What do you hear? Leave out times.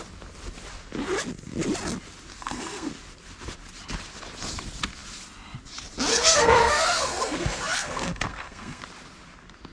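Tent door zipper being pulled open in several strokes, among knocks from handling the tent.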